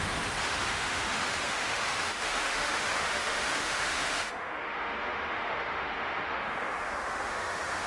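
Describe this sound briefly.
Heavy rain falling as a steady, loud hiss.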